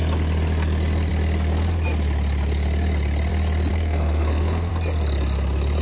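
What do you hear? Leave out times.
Diesel engine of heavy earthmoving machinery running.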